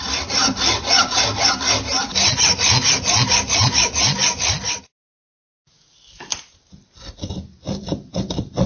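Hand saw cutting through rusted, seized steel screw heads, with quick, even back-and-forth scraping strokes for about five seconds. After a short pause there is a sharp click, followed by more uneven rubbing strokes.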